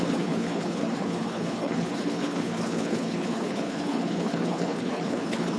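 Steady low hum and hiss of room tone, with a faint click near the end.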